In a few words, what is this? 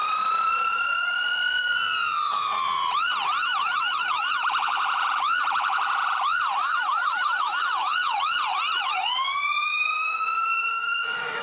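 siren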